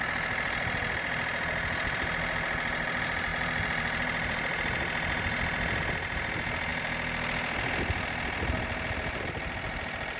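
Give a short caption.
John Deere 3038E compact tractor's three-cylinder diesel engine running steadily, with a steady high whine over it, while the 305 front loader is raised and lowered.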